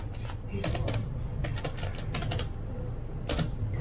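Keys of a desktop calculator pressed one after another: short, light plastic clicks at an uneven pace as a sum is entered.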